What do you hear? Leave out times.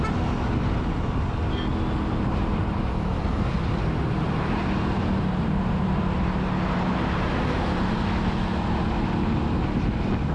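A vehicle's engine and road noise run steadily while travelling along a busy road.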